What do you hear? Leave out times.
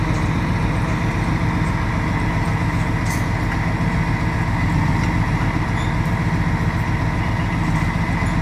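Engine of a truck-mounted crane running steadily, an even low mechanical hum.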